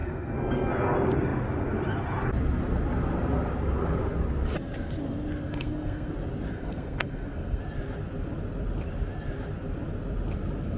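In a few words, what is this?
engine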